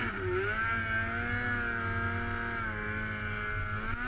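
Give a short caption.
Snowmobile engine running under throttle, its pitch rising and falling as the rider works the throttle.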